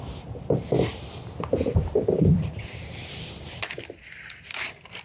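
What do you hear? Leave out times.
Hand seam roller worked along a freshly taped EPDM rubber roof seam, giving faint, irregular scraping and rustling.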